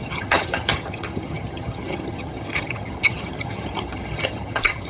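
Close-up chewing of crisp Fuji apple slices topped with honey: a run of scattered wet clicks and crunches, the sharpest and loudest one a little before the end.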